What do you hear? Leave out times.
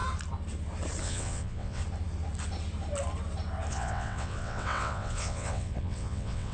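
Close-up eating sounds of a man eating chicken curry and rice by hand: chewing and mouth clicks over a steady low hum.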